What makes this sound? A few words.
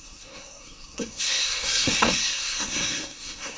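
scraping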